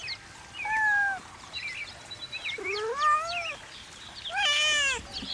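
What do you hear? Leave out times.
Young chicks peeping continuously in rapid, short, high chirps.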